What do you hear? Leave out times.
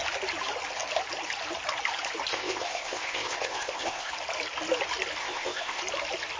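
Small shallow stream trickling over stones, a steady babble of water.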